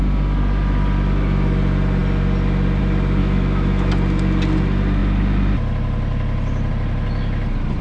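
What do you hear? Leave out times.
John Deere compact excavator's diesel engine running steadily as the machine tracks up onto a steel trailer deck, with clanks and knocks from the tracks and the deck.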